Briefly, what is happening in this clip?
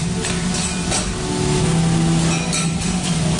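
Food sizzling on a teppanyaki steel griddle while metal spatulas scrape and clack against the plate.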